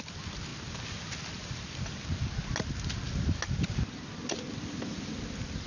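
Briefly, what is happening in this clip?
A machete chopping into green coconut husks.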